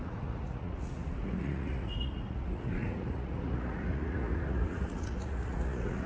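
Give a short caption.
Continuous city road traffic: vehicle engines running and passing, with a couple of brief horn sounds.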